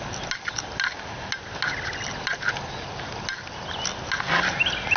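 Footsteps on dry leaf litter and twigs, a sharp crackle about once a second. Small birds chirp in the background in the second half.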